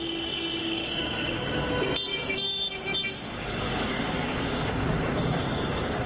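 Vehicle horns sounding in street traffic: one steady horn held for about two seconds, a second shorter horn around two and a half seconds in, then the rumble and hiss of passing traffic.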